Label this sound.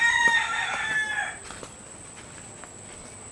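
rooster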